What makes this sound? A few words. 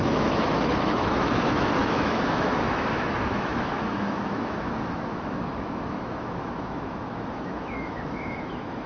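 vehicle noise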